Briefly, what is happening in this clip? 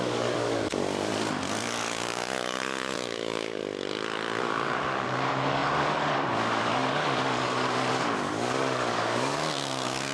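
Quad bike (ATV) engines running, the engine note rising and falling with the throttle.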